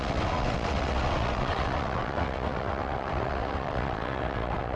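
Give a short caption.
Jet airliner engines passing close on landing approach.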